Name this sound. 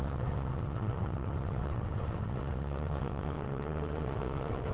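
diesel train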